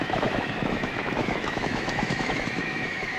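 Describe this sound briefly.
Storm wind howling, its whistle rising and falling continuously, with two long, louder rushes of noise from the gale.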